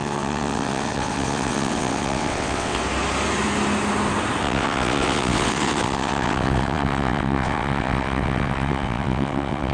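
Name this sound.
fire truck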